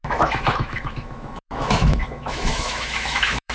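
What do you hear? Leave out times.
Water running from a tap as hands are washed under it.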